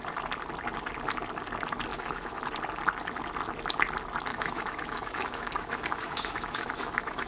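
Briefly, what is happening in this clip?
Thick red stew boiling hard in a pot: a dense, steady crackle of bubbles popping.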